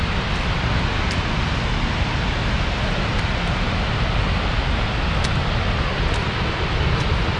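Skógafoss waterfall's falling water: a loud, steady, even rush with no change.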